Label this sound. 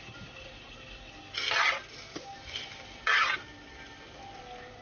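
spoon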